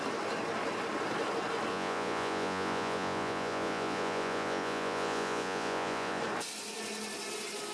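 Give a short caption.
Large steam-driven circular sawmill blade cutting lengthwise through a log on the carriage: a loud, steady rasp with a held hum.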